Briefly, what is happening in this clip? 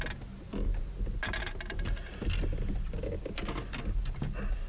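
Hands handling a soft-plastic bait and hook: scattered small clicks and rustles over a steady low rumble.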